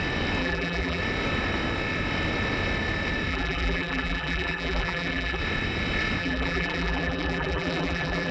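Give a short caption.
GWS Slow Stick RC plane's electric motor and propeller running steadily at full throttle in a climb. A high, even whine sits over a heavy rush of wind and prop wash, picked up by the camera on board the plane.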